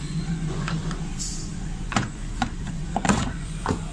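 A few sharp clicks and knocks of hand work on a Jeep Wrangler's ABS module and its mounting hardware, over a steady low hum, with a short hiss about one and a half seconds in.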